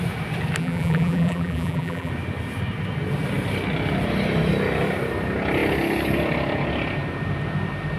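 Car engine and tyre rumble heard from inside the cabin while driving slowly, with a swell of noise about five and a half seconds in.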